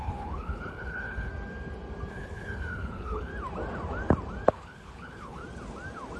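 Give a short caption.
Emergency vehicle siren, first wailing slowly down and back up.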